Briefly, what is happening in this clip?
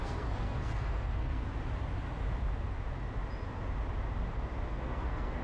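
A car driving slowly on a wet road.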